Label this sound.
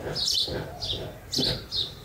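birds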